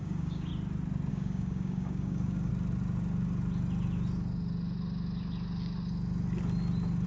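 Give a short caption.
Propane Nissan forklift's engine running steadily while it moves a loaded pallet.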